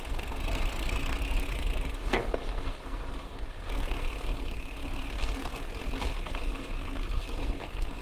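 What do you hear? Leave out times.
Mountain bike being ridden along a dirt trail: a steady low rumble of riding noise with tyre and trail noise, and a few sharp knocks and rattles as the bike goes over bumps.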